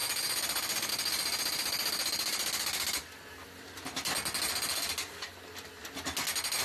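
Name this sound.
hydraulic breaker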